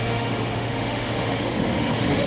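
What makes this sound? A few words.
freight train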